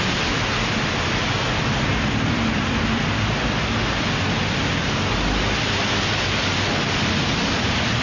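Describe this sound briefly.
Heavy rain falling in a steady, dense hiss that does not let up.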